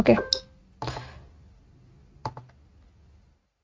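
A few sharp, brief clicks of a computer mouse, one about halfway through and another near the end.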